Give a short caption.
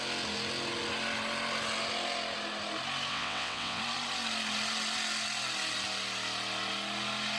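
Mud truck's engine revving hard as it launches through the mud pit.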